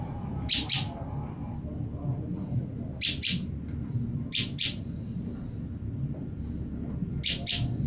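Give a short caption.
Female common tailorbird calling for her mate.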